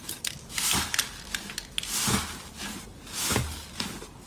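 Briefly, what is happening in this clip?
Hands pressing into a bowl of thick slime and tearing its dried top skin, giving crackling, tearing sounds with small pops.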